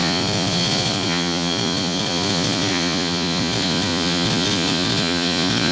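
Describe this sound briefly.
CNC wood-turning lathe running as it turns a wooden baluster against a rotating bristle polishing brush: a steady mechanical whir and hiss with no breaks.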